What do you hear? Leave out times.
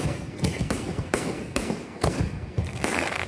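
Fireworks show.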